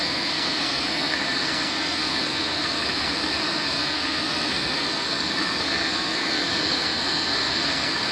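Steady rushing of air and a constant drone inside a glider's cockpit while it is aerotowed.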